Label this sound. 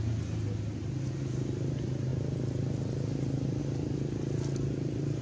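vehicle engine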